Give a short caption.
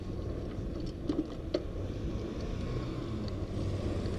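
Bicycle riding on city pavement.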